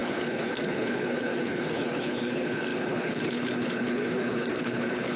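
Inside a moving bus: steady engine hum and road noise, with scattered light clicks and rattles.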